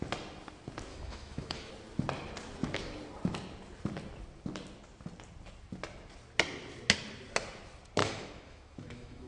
Hansen House, Jerusalem, Israel - Footsteps in Hansen House Interior
Recording of walking inside Hansen House, a former Hansen disease (Leprosy) hospital, today an arts and media center (Bezalel, Maamuta).
Uploaded by Josef Sprinzak